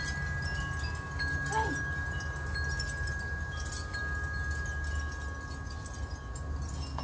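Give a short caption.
Wind chimes ringing in the breeze.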